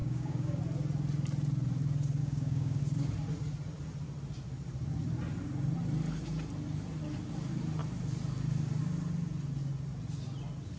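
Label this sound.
engine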